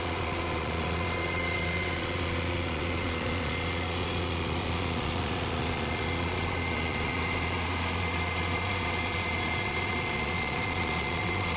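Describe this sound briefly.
Heavy diesel engine running steadily at idle, with a thin steady high whine over the low drone.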